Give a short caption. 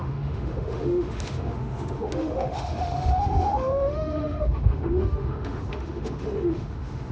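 Hens in a nest box clucking softly in a string of short low calls.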